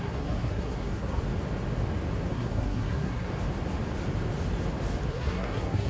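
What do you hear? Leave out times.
Pen scratching across paper in quick sketching strokes.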